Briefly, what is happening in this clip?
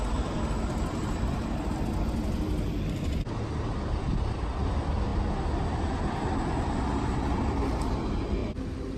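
Street traffic noise around electric city buses moving at low speed, with irregular low thumps of wind on the microphone.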